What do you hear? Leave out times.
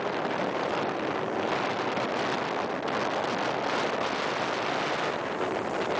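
Jet boat under way: the engine and water jet make a loud steady rush, mixed with wind on the microphone.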